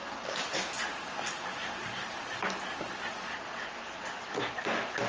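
Baby slapping her hands on a plastic high-chair tray: one sharp smack about two and a half seconds in, then a quick run of louder smacks near the end.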